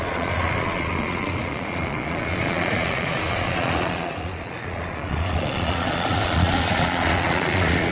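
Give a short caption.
Black Sea surf on a sandy beach.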